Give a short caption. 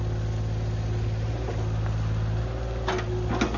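Mini excavator's diesel engine running steadily under load, with a steady higher whine, as its bucket wrenches at a tree stump.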